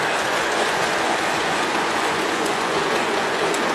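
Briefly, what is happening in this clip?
Model train running steadily on the layout's track, a continuous even whirring rumble of motor and wheels on rails.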